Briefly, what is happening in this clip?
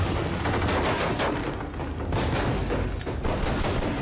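Rapid rifle fire from several guns at once in a film firefight, a dense fusillade of automatic shots.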